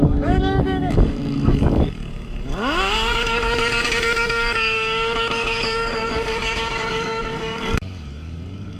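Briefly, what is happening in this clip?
Sportbike engines running steadily.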